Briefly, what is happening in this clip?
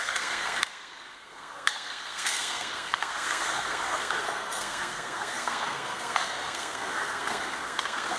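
Ice hockey play: a steady hiss of skates scraping the ice, with sharp clacks of sticks on the puck now and then.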